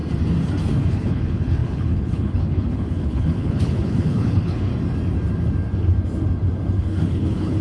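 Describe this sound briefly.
Double-stack intermodal well cars rolling past close by: a steady low rumble of steel wheels on the rails, with a few faint clicks.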